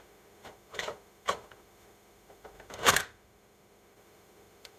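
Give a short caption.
Small sharp clicks and snaps of a diecast model Lamborghini Gallardo Superleggera's doors and engine cover being worked by hand.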